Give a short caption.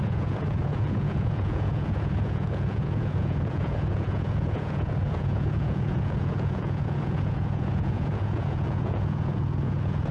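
Harley-Davidson Road King's V-twin engine running steadily at highway cruising speed, with wind rushing past.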